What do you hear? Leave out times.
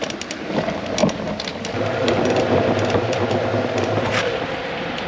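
Steady road and wind noise from riding a folding bicycle.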